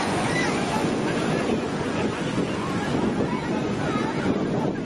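Wind buffeting the microphone over rushing river water, a steady noise throughout, with faint distant voices calling now and then.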